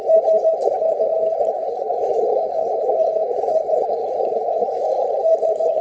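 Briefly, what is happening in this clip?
Shortwave receiver audio of a weak CW (Morse) beacon: the keyed tone of dots and dashes sits just above a band of static squeezed through a narrow 450 Hz filter.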